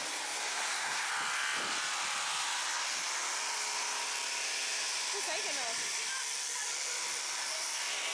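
Steady, loud rushing of wind, with faint voices in the background about two-thirds of the way through.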